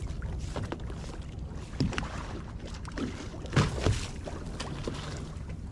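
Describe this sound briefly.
A lobster hoop net and its buoy line going over the side of a boat.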